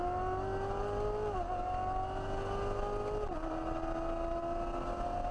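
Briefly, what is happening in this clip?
Ported-supercharged LT4 6.2-litre V8 of a C7 Corvette Z06 at full throttle, with its automatic transmission.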